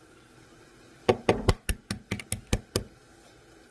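Hen's eggs being tapped against a hard edge to crack them: a quick run of about eight sharp taps starting just over a second in, the first few the loudest.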